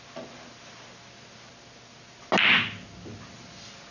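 Pool ball impact: a faint knock just after the start, then one loud, sharp clack about two and a half seconds in that rings briefly.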